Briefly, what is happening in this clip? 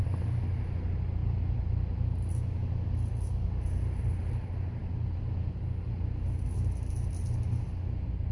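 Friodur 6/8-inch straight razor scraping through lather and stubble in short, irregular strokes on the first pass, faint over a steady low rumble.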